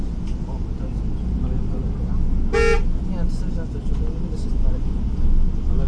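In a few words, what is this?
bus engine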